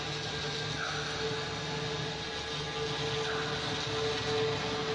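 A 4-axis CNC router's spindle runs with a steady whine while its long bit carves a polystyrene foam block. Two brief pitch sweeps come about a second in and again around three and a half seconds in.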